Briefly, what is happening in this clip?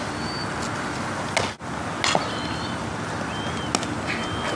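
Softball fielding practice.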